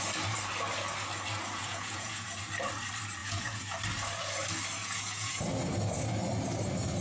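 A wire whisk stirring sugar into liquid in a stainless steel pot, the wires scraping and ticking against the pot's sides and bottom as the sugar dissolves.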